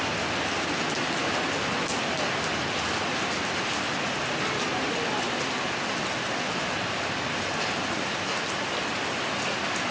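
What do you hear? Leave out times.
Steady rain falling, an even hiss.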